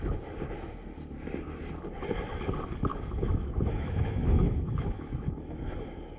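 Wind buffeting the microphone: an uneven low rumble.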